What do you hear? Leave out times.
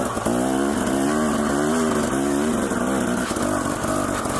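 Dirt bike engine running under load as it is ridden along a rough single-track trail.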